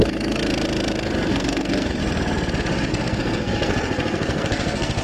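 Small engine of a motorized snow tow (snow dog) running steadily as the machine travels along a snowy track, with an even, rapid firing rhythm.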